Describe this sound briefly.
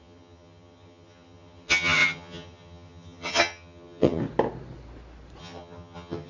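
Metal and plastic parts of an Elite Turbo Muin bike trainer being handled and set down on a wooden workbench.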